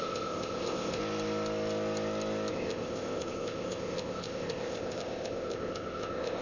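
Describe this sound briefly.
Maruyama BL9000 backpack engine blower pull-started.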